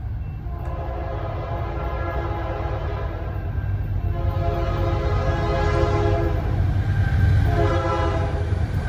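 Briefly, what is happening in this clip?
Diesel freight locomotive approaching and passing, its multi-note air horn sounding in several blasts over a rising rumble of the train.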